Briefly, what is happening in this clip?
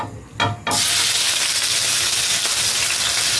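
A few sharp knocks.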